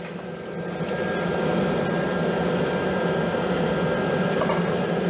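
Waterfall spray booth's recirculating water pump running, with water pouring down the glass back panel into the basin. The sound grows about half a second in as the flow restarts, then holds steady with a faint whine over the splashing.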